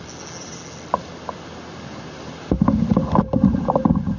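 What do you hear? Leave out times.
Soft water hiss under a moving kayak.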